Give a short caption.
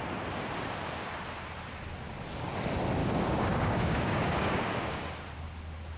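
Ocean surf on a sandy beach.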